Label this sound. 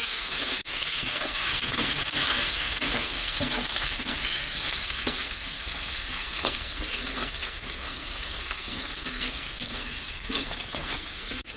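frying pan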